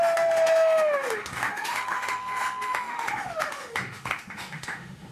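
Audience applauding a comedian's introduction, with two long whooping cheers: one right at the start and another about one and a half seconds in, each falling off at its end. The clapping thins out and stops about four and a half seconds in.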